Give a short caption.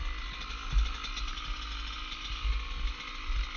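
Dirt bike engine being ridden off-road, its pitch rising and falling with the throttle, over a heavy low rumble, with a few sharp knocks from the bike hitting bumps.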